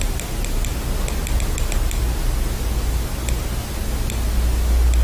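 Light, quick computer clicks in short runs of several at a time, as on-screen controls of a CNC simulator are operated, over a low steady hum.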